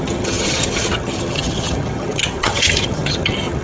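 Light clicks and taps of clear plastic rhinestone organizer boxes being handled: their lids and compartments knocking and snapping. A few faint clicks come early, and a quick run of sharper ones comes a little past halfway.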